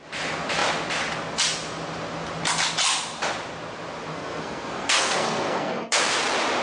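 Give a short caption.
KRISS Vector SDP pistol firing .45 ACP in an indoor range.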